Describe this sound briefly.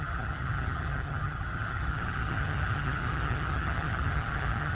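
Wind buffeting the microphone of a camera riding a penny board downhill at speed, over the steady roll of the board's small wheels on asphalt.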